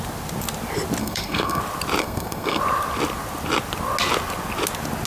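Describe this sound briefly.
Close-up eating sounds: chewing mouthfuls of beef chow mein noodles, with scattered sharp clicks of a fork against the plate.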